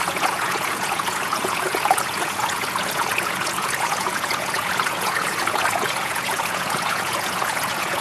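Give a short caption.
Falling water splashing steadily, an even bright hiss of fine splashes with little low rumble.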